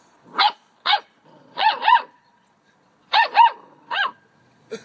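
A puppy giving about seven short, high-pitched barks, some in quick pairs, each one rising and falling in pitch.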